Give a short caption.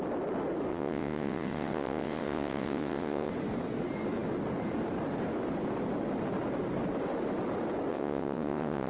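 Strong wind buffeting the microphone over the steady rush of breaking surf from rough, whitecapped seas.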